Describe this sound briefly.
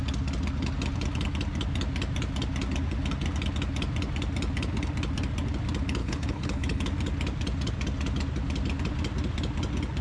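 Motorcycle engine running steadily at an unchanging pitch.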